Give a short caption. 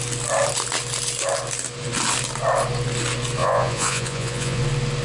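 Clear plastic wrap crinkling and rustling as hands peel it off a plastic facial-wash tube.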